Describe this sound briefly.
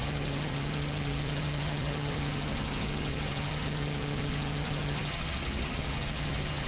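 Steady low electrical mains hum with faint hiss.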